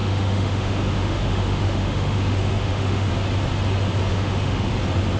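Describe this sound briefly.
Cabin noise of a Cessna 172SP in flight: its four-cylinder Lycoming engine and propeller droning steadily, with a low hum and rushing air, heard inside the cockpit.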